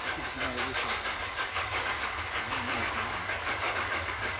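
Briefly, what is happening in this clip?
Steam locomotive Flying Scotsman, an LNER A3 4-6-2 with three cylinders, working hard past with a rapid, even exhaust beat that grows steadily louder to a peak.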